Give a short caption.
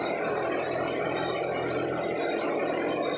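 John Deere 5405 tractor's three-cylinder diesel engine running steadily under load, pulling a disc harrow through dry tilled soil.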